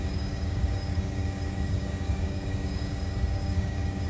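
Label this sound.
drone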